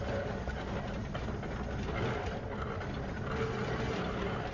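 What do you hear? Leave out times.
Running gear of the Shay geared steam locomotive SL-31 heard up close: the bevel pinions and bull gear on the truck meshing as the wheels roll on the rails, a steady dense mechanical clatter and rumble.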